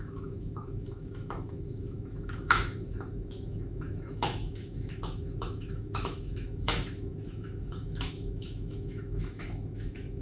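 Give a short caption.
A dog nosing and licking at a scrap of food on the floor, making scattered short wet clicks and mouth smacks.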